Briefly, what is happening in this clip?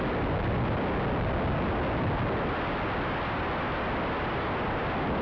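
Steady loud rush of airflow over the microphone of a camera riding on a Bixler RC plane as it dives and tumbles.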